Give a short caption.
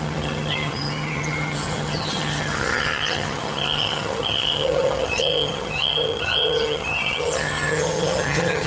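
Birds chirping over a low steady hum.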